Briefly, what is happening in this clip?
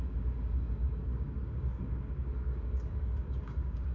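A train rolling past on the rails.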